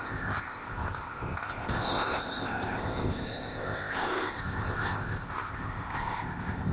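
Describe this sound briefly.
Electric RC cars driving on concrete.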